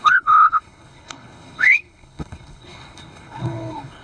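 A person whistling: a short whistle that rises and holds its note, then a second whistle that glides sharply upward about two seconds in. A brief voice-like call with a falling pitch follows near the end.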